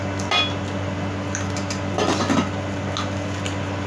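Dishes clinking on a table: one sharp, ringing clink about half a second in, a few light ticks, and a short jumble of clatter about two seconds in, over a steady low hum.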